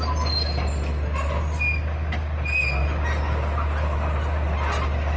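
Komatsu D31P crawler bulldozer working, its diesel engine running with a steady low drone as it pushes rock and soil. Brief high squeaks from the steel tracks come through now and then.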